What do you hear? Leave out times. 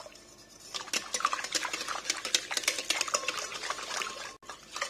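Wire whisk beating clarified butter, oil and powdered sugar into a creamy mixture in a glass bowl, its wires clicking and scraping rapidly against the glass.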